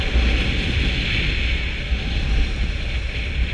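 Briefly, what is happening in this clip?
Wind buffeting an action camera's microphone during a ski descent, heard as a deep rumble, over the hiss of skis running on groomed snow.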